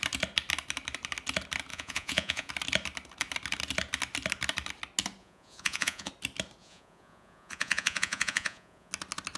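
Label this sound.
mechanical keyboard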